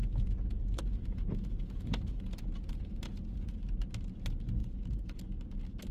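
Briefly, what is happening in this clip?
Low rumble of road traffic on a wet city street, rising and falling in swells as vehicles pass, with scattered sharp ticks of raindrops.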